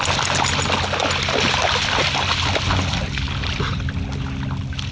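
A dog's paws splashing through shallow water, a quick irregular run of small splashes that thins out and dies away about three seconds in as the dog walks out of the water.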